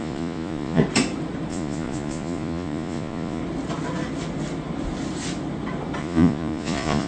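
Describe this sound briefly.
Blended chile sauce being poured from a blender jar through a mesh strainer into a stockpot of hot broth.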